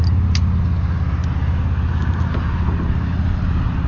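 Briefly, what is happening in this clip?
Kayak's motor drive running steadily with a low hum as the kayak cruises.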